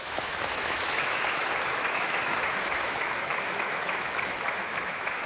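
An audience applauding. The clapping builds up in the first second, then slowly tapers off.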